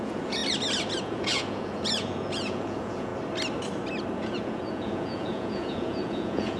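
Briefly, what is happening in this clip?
Small birds chirping and calling over a steady background hum of town noise: a scatter of quick sweeping chirps.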